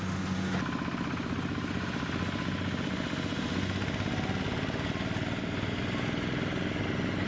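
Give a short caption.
Single-cylinder diesel engine of a two-wheel walking tractor running steadily under load while it pulls a loaded trailer, a fast, even chugging.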